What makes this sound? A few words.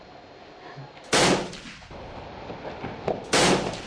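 gunshot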